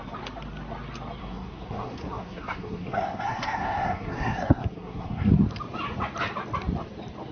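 A rooster crows once near the middle, a single drawn-out call of about a second and a half, with scattered sharp clicks and a couple of dull thumps around it.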